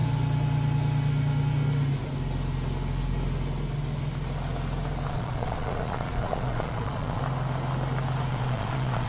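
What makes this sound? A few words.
van engine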